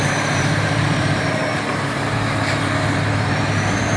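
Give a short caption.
High-reach demolition excavator working: its diesel engine runs steadily under load, and a high hydraulic whine rises and falls several times as the crusher moves.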